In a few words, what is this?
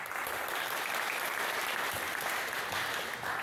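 applause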